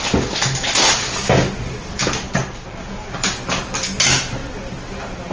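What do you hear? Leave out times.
A cardboard box of trading cards handled and opened by hand: irregular rustles, scrapes and sharp taps of cardboard and packaging.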